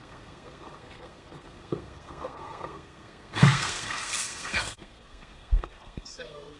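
Paper rustle of a thick repair manual's pages being handled and turned: one loud burst lasting about a second and a half, starting with a thump about halfway through.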